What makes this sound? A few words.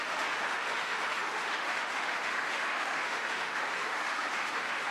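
applause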